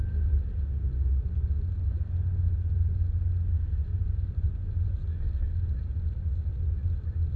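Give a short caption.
Steady low rumble of a vehicle driving, heard from inside the cabin: road and engine noise.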